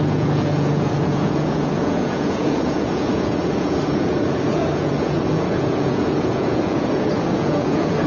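Steady roar of shipboard noise on the open deck of a vessel at sea: an even rush under a machinery hum that fades out about one and a half seconds in.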